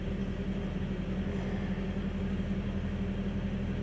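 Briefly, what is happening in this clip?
Vehicle engine idling steadily while warming up after a winter cold start.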